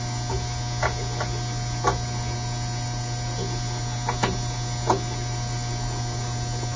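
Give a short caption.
Steady electrical mains hum, with a few faint clicks as multimeter probe tips are set against the metal end caps of cartridge fuses.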